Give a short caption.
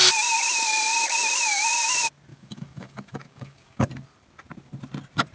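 Electric scroll saw cutting a pine board, running steadily with a whine.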